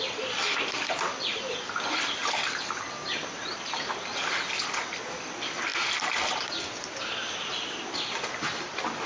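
Water splashing and sloshing in a plastic basin as clothes are washed by hand, in irregular bursts, with birds chirping.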